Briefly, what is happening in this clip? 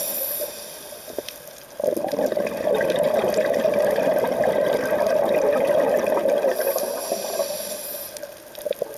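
A scuba diver breathing through a regulator underwater.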